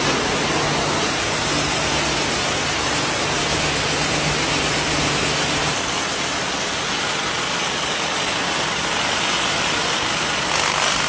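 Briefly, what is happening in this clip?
Match-making machinery running: a loud, steady mechanical din with a low hum and fast clattering. The sound changes abruptly a few times as one machine gives way to another.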